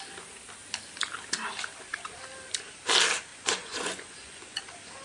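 A person eating rice soaked in hot water from a bowl with chopsticks: chewing with small clicks, and a louder slurp about three seconds in, followed by two shorter ones.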